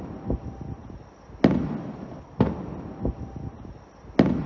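Aerial fireworks shells bursting: three sharp bangs one to two seconds apart, each dying away in a low rumble, with softer thumps between them.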